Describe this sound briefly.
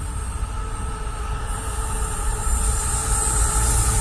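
Diesel-electric freight locomotive approaching and passing close by.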